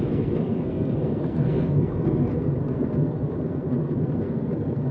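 Steady low rumble of an Airbus A320-family airliner in cruise flight, heard inside the cabin: engine and airflow noise with no change.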